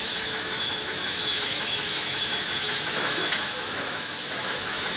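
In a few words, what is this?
cradle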